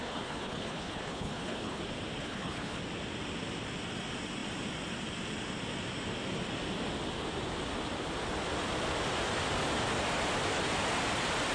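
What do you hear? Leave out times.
Steady rush of wind and turbine noise from an RC turbine jet in flight, picked up by a camera mounted on the model's nose.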